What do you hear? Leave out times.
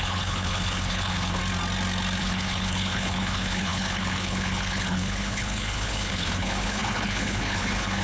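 Heavy diesel engine of earthmoving machinery running steadily with a deep, even hum.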